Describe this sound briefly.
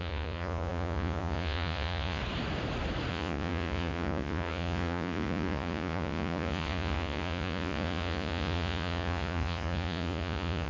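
Steady wind rush buffeting the microphone of a camera on a moving motorcycle, a loud even roar with no clear engine note.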